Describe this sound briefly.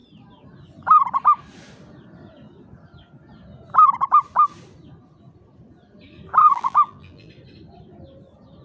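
Zebra dove (perkutut) cooing.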